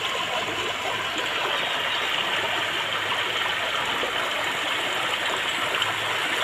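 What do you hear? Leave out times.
Shallow stream running over rock ledges: a steady rush and babble of water through small riffles and a low cascade.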